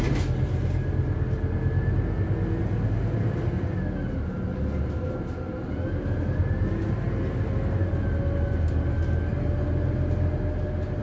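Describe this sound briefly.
Ride noise inside a Scania CityWide LF CNG 12 low-floor city bus under way: the low rumble of its natural-gas engine and running gear with a steady whine on top.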